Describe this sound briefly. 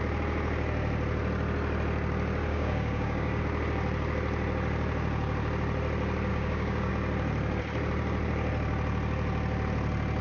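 Farm tractor's diesel engine running steadily while pulling a cultivator, heard from the driver's seat.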